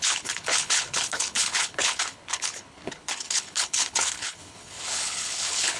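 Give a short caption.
Wooden spatula stirring and scraping whole spices (bay leaves, cinnamon sticks, dried red chillies, cumin) as they dry-roast in a non-stick pan.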